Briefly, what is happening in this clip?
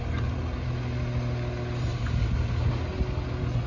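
Autocar WX garbage truck's diesel engine running steadily.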